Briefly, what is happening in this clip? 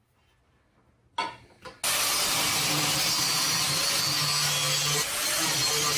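Scattered clicks, knocks and light metallic clinks from a steel sprocket, wheel and scooter frame being handled and fitted together.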